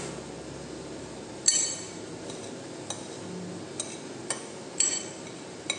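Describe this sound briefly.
Cutlery clinking against a bowl while eating.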